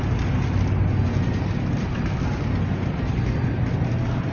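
Steady low hum and rumble of supermarket background noise, with no distinct events.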